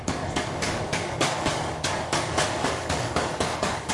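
Hammer blows on galvanized sheet-metal ductwork, a steady run of sharp metallic strikes about three a second, each ringing briefly.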